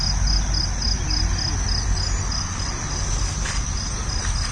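An insect, cricket-like, chirping in an even high-pitched pulse, about four chirps a second, over a steady high ring.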